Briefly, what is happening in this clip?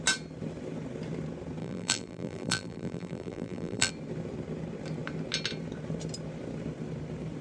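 Hammer blows on a handled drift set in the glowing steel of a pipe tomahawk head on an anvil. Each strike is a sharp metallic clink with a short ring.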